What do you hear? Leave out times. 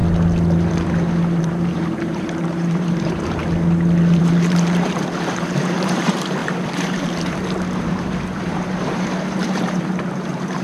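Kayak paddle blade dipping and splashing in sea water, with water lapping around the boat and wind on the microphone. A steady low hum runs underneath.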